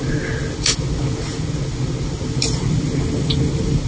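Small scissors snipping sticker paper: one sharp snip about a second in, then a few fainter snips, over a low steady room hum.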